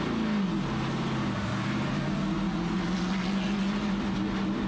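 Race car V8 engine heard from inside the cockpit, its revs dropping over the first second and a half, then picking up again and holding steady.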